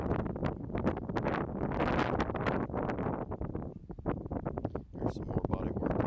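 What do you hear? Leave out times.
Wind buffeting the microphone in uneven gusts, a rough rumbling noise.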